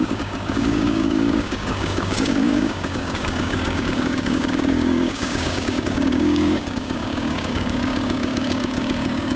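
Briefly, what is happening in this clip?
Dual-sport motorcycle engine worked hard through deep mud.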